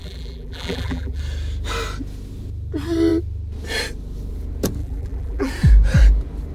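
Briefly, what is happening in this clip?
A man gasping and breathing hard in short bursts over the low, steady hum of a moving car's cabin.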